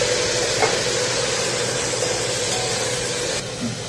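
Onions sizzling and steaming in a hot steel pressure cooker with salt water just added: a steady hiss that drops quieter about three and a half seconds in.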